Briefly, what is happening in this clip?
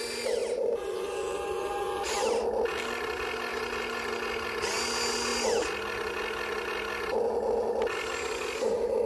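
Radio-controlled excavator's electric motors and gears whining steadily.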